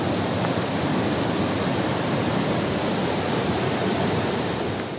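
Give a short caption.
Steady rush of fast-flowing water.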